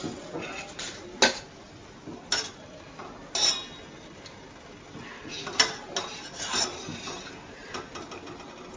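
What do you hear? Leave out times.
Steel spoon clinking and scraping against a stainless-steel pot and plate while boiled tomato pieces are scooped out and set down, in scattered irregular knocks.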